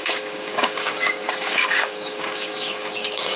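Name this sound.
animal call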